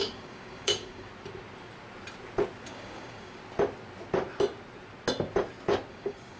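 Metal parts of an Anest Iwata ISP250 scroll pump clinking and knocking as the bearing housing and scroll assembly are pressed down into place by hand. There are about a dozen sharp clinks, irregularly spaced, each with a brief ring.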